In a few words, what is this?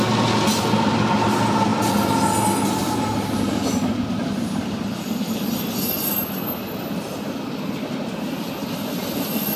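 freight train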